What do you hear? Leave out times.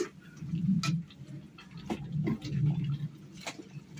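Metal spatula scraping and stirring a thick masala curry in an aluminium kadai, with the masala sizzling as it fries.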